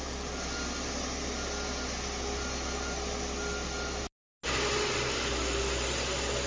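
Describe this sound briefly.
Diesel engines of heavy road-building machines, a single-drum roller compactor and a road grader, running steadily at a constant pitch.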